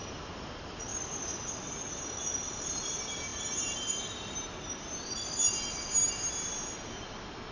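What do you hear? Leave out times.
Shinkansen train moving slowly into a station: several high shrill wheel and brake squeals over a steady rumble.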